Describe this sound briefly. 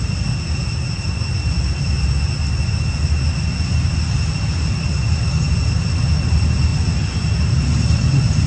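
Outdoor ambience: insects keep up a steady high-pitched drone over a constant low rumble.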